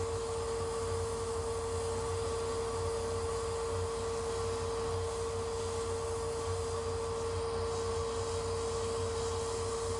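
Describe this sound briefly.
Laser cutter running as its head cuts into a wooden sheet: a steady blower-like whir with a constant hum tone and a low drone underneath.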